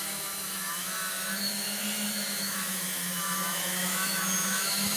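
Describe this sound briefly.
Digitech JAF hexacopter's six brushless motors and 11-inch Graupner propellers whirring in flight, a steady hum whose pitch keeps wavering up and down as the motors speed up and slow down.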